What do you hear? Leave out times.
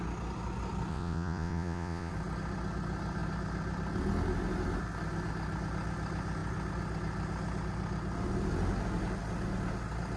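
Caterpillar 420E backhoe loader's diesel engine running at a steady idle, swelling briefly in level several times.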